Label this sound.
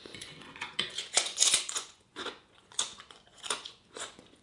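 chewing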